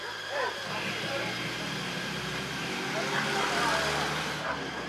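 A motor vehicle's engine running, a steady rumble and hiss that swells from about half a second in and cuts off shortly before the end, with faint talk underneath at first.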